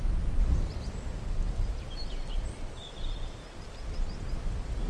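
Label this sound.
wind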